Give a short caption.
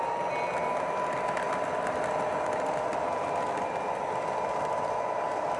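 Lionel O-gauge model trains running on the track: a steady electric motor whine over the rumble of wheels rolling on the rails.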